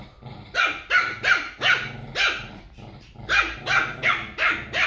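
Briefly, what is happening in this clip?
Yorkshire terrier puppy barking with high-pitched yaps, in quick runs of several barks separated by short pauses.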